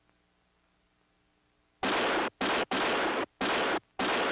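Five loud gunshots fired in quick succession, about two a second, starting about two seconds in.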